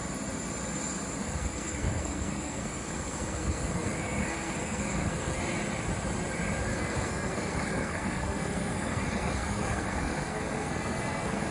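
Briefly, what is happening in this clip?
Air ambulance helicopter running on the ground: a steady turbine-and-rotor noise with a high whine that slowly rises in pitch as the engines spool up before lift-off.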